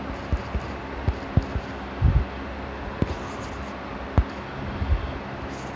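Fingertip taps on a smartphone touchscreen while a phone number is keyed in and a SIM is chosen for the call: a string of irregular soft knocks, picked up by the phone's own microphone over a steady low hiss.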